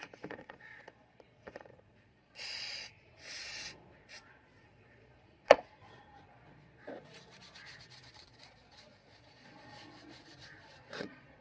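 Rusty steel hammer head handled in a plastic tub: a few clicks early on, two short hisses around two and a half to three and a half seconds in, and one sharp knock about five and a half seconds in, the loudest sound. After that, a paper tissue rubs and scratches over the hammer head as it is wiped, with another small knock near the end.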